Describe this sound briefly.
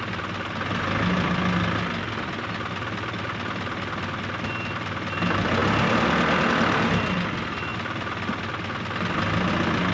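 Isuzu 4HL1 four-cylinder diesel engine running.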